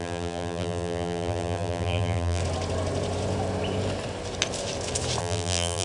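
An African elephant walking over dry ground, its steps crunching and crackling on dry leaves and twigs. The crackles come irregularly from about two-thirds of the way in, over a steady low hum.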